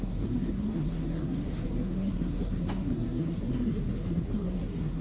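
Food sizzling and crackling as it fries in hot oil in a pan, over a steady low hum.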